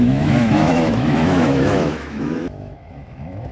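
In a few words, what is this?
dirt bike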